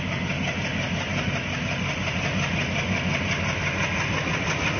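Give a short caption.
WDG-3A Alco diesel locomotive accelerating a passenger train away.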